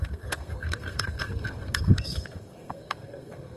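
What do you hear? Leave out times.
Small plastic toy wheels and a plastic toy car body being handled and pressed together.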